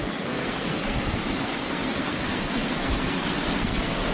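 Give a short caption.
Rain-swollen forest creek rushing and splashing over small rocky cascades.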